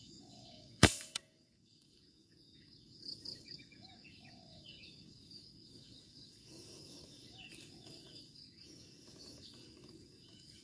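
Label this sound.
air rifle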